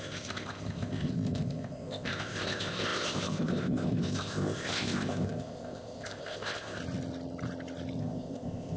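Shallow pond water splashing and sloshing as hands work in it, loudest about two and a half to five and a half seconds in, over a steady low hum.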